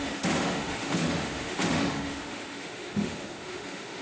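Military drum struck in slow, even strokes about 0.7 s apart, three loud strokes in the first two seconds, each ringing on briefly, then a softer knock about three seconds in.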